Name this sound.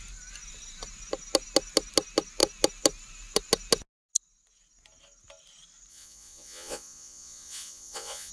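knocking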